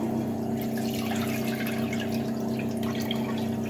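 Water poured in one steady stream from a steel bowl into a kadhai, splashing as the pan fills.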